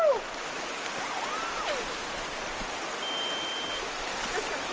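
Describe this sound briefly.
Steady rush of river water over rapids and boulders.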